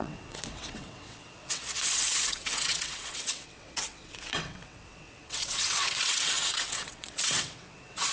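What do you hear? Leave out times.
Freshly baked crusty bread rolls being handled and pulled apart on a plate, the crust crackling and tearing in several short bursts with scattered clicks.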